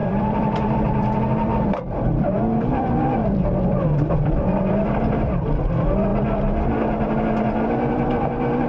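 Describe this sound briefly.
Ford Ka rally car's engine heard from inside the cabin on a gravel stage, its revs climbing and dropping again and again through gear changes and lifts.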